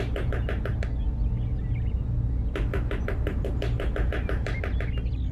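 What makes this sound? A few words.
hammer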